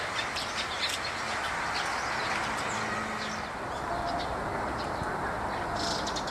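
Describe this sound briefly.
Eurasian tree sparrows chirping.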